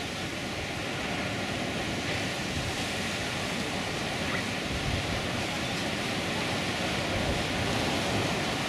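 Sea surf breaking on a rocky shore: a steady, even wash of noise.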